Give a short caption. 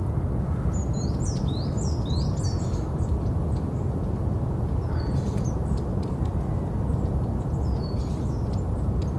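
Small birds chirping in scattered bursts of quick high notes over a steady low outdoor background hum.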